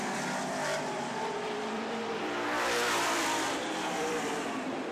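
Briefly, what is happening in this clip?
A pack of super late model race cars running laps, their V8 engines rising and falling in pitch as they accelerate and lift through the turns. The sound swells each time cars pass close by.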